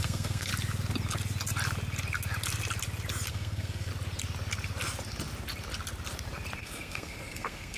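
Eating sounds: chewing and lip-smacking with scattered quick clicks, over a low steady hum that fades about halfway through.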